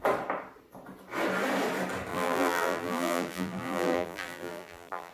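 Zip being pulled open around a zippered hard-shell carrying case, one continuous scraping run of about three seconds starting a little over half a second in.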